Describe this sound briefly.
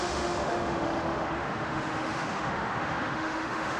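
Steady outdoor traffic noise, a hum of passing vehicles that fades in from silence and swells gently.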